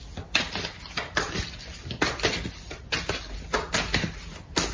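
A deck of tarot cards being shuffled by hand: a faint, irregular run of short card slaps and flicks, about three a second.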